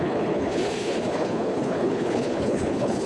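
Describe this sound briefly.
Freight cars of a long, fast freight train rolling past close by: a loud, steady rumble of steel wheels on the rails.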